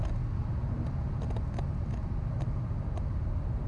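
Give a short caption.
In-cabin sound of a Volvo V60 T6 with its 2.0-litre four-cylinder engine, slowing from about 140 km/h just after a full-throttle run. A loud, steady low drone of engine and road noise.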